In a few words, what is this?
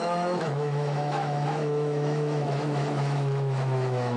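car engine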